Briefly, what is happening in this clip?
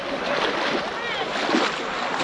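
Continuous splashing and sloshing of shallow pond water as many people wade through it, with faint shouting voices in the background.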